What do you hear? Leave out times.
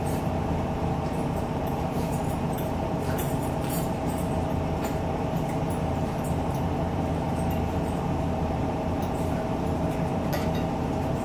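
Forks clicking and scraping against plates now and then, over a steady mechanical hum with one constant tone.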